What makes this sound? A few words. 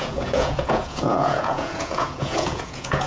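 wrapping paper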